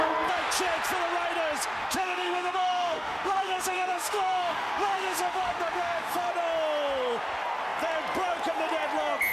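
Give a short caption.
Indistinct voices, with no words that can be made out, and scattered sharp clicks and knocks.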